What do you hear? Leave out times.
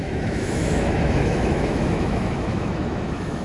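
Intercity 125 HST passing close by.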